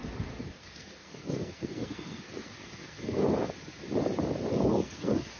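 Double-decker bus running as it pulls past close by, with a few loud, rough, irregular bursts of noise over it in the second half.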